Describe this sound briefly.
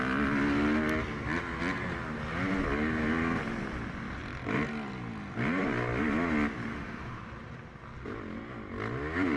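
Motocross bike engine heard from onboard at race pace, revving up and falling off again and again as the rider accelerates, shifts and brakes, with wind noise and sharp knocks.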